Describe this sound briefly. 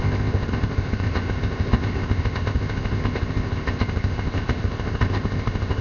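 Rail speeder (track motorcar) engine running steadily as the car travels along the track, heard from inside its cab, with its steel wheels clattering on the rails.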